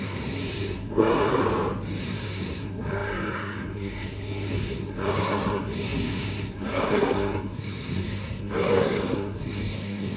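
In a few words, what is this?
breathing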